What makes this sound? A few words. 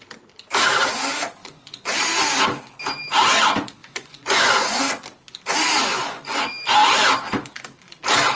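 cordless drill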